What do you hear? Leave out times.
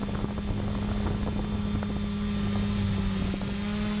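Motor and propellers of a radio-controlled model aircraft carrying the camera, droning steadily at one pitch, heard from on board.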